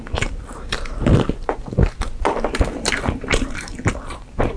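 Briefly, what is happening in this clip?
Bites into a flaky pain au crème pastry, its crisp laminated crust crunching and crackling, with chewing in between. Several louder crunchy bites come at intervals through the stretch.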